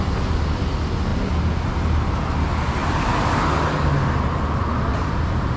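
City road traffic: a steady rumble of engines and tyres that swells briefly near the middle.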